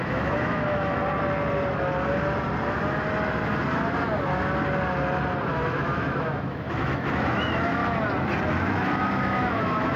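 Heavy truck engine revving under load, its pitch rising and falling as the truck pushes through deep flood water, with water splashing around the wheels.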